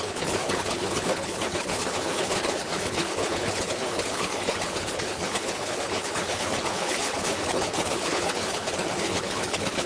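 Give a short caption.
Front-loading washing machine spinning hard with a heavy object loose in its drum: a steady, dense clatter of the load banging around and the cabinet rattling as the badly unbalanced machine shakes itself apart.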